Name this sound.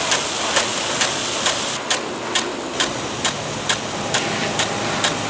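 sprinkler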